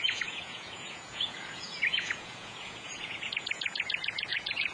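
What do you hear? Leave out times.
Birds chirping, with scattered single chirps and three longer trills of rapidly repeated notes, over a faint steady background hiss.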